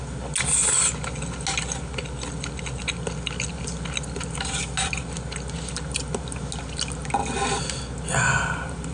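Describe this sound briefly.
Close-up eating sounds: chewing on a mouthful of hangover soup with glass noodles.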